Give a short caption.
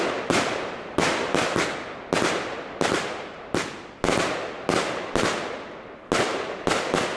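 Riakeo Exodus firework compound cake firing.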